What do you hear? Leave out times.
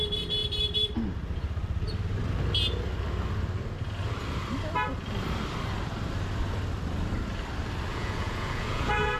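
Motorcycle engine running at low speed under street noise, with vehicle horns honking in short bursts.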